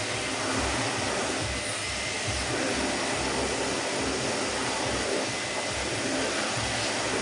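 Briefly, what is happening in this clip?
Samsung vacuum cleaner running steadily, a continuous rushing suction with a thin high whine, as its floor nozzle is passed over a cat's fur.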